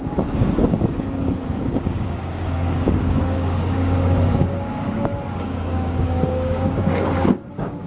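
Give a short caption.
Volvo EC210B crawler excavator's diesel engine running steadily under load, with a hydraulic whine that shifts in pitch as the boom, arm and bucket move.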